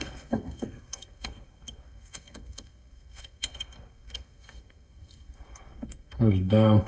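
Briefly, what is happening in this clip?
Small metal parts clicking and clinking as a bolt is worked by hand into the front knuckle and brake caliper of an ATV.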